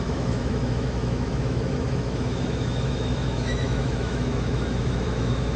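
Steady low rumble and hum with a light hiss, like machinery or traffic background noise, with one faint short high chirp about three and a half seconds in.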